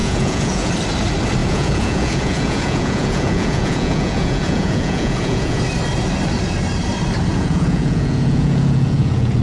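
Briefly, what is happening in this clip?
Norfolk Southern coal train's hopper cars rolling past, steel wheels on the rails.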